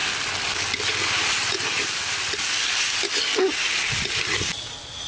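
Fried potato pieces sizzling in hot mustard oil with spice paste, stirred with a metal spatula that scrapes and knocks against the pan several times. The sizzle drops away suddenly about four and a half seconds in.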